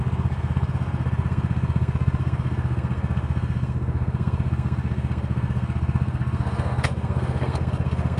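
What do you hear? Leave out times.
The small gasoline engine on a Woodland Mills HM130MAX portable bandsaw mill running at a steady speed.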